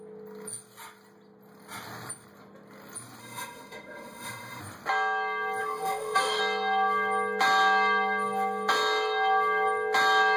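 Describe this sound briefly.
Large church bell swinging in its tower.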